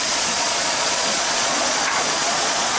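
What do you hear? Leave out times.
Steady hissing machinery noise from the mobile crane as it lifts the sailboat mast.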